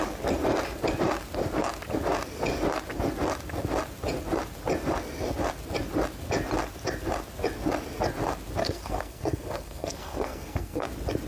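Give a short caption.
Close-up chewing of a mouthful of sesame seeds with passionfruit pulp: rapid, crisp little crunches and clicks.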